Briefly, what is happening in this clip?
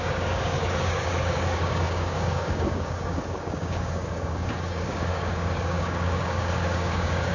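Kubota DC105X rice combine harvester's diesel engine running steadily while it cuts rice.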